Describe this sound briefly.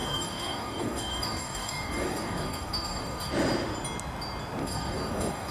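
Several cowbells on grazing cattle ringing and clanking in overlapping, irregular strokes as the cows move and feed.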